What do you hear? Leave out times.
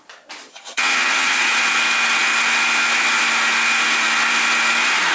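Russell Hobbs food processor pulsing chhana and sugar.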